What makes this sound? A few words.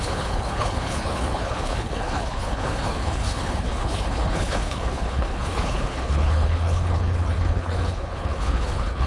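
train horn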